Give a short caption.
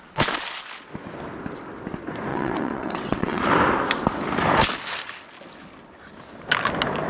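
Three shotgun shots fired at flying ducks.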